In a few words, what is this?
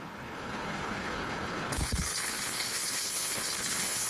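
welder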